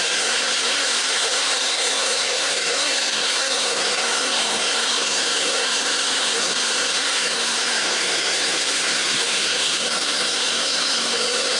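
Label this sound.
impact driver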